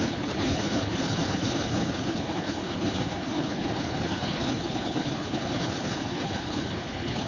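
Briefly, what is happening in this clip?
Steady jet engine noise from an airliner, an even roar.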